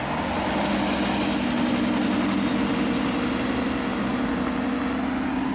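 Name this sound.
car engine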